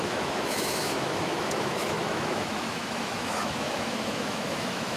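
Forest stream running over rocks, a steady rush of water, with a brief higher hiss about a second in and a few faint clicks.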